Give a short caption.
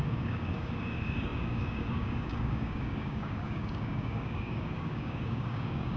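The 220 hp MerCruiser 5.0L V8 sterndrive of a Bayliner 215 bowrider running under way. It makes a steady drone with a faint high whine above it, over a hiss of wind and water.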